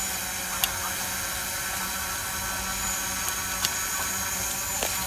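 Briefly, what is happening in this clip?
Steady hum and hiss with a few sparse sharp ticks, which come from a jump rope slapping a concrete ledge.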